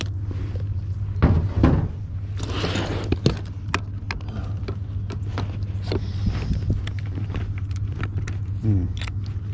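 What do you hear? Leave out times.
Clicks, knocks and rattles of a plastic electrical enclosure and hand tools being handled.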